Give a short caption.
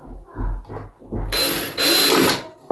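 Cordless drill driving screws into a wooden board, the motor running in several short bursts.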